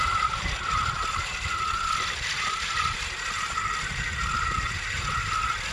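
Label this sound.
kayak pedal drive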